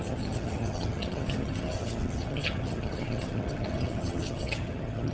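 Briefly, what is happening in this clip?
Toothbrush bristles scrubbing a dog's teeth: short, irregular scratchy strokes over a faint steady hum.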